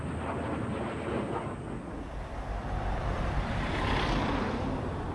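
Jet noise from a military fighter jet flying overhead, a loud rushing sound that starts suddenly and swells to its loudest about three and a half seconds in.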